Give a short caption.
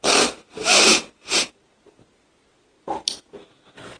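A boy breathing and sniffing close to the microphone: about five short, breathy sniffs and breaths with gaps of silence between.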